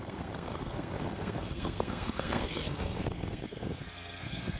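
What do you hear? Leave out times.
DJI Phantom quadcopter's propellers spinning up on the sand and running with a steady whir and a high whine.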